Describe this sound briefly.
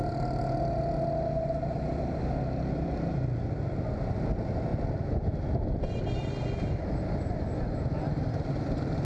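Honda motorcycle's engine running steadily while riding through busy city traffic, over a heavy low rumble of wind and road noise, with other motorcycles and cars around.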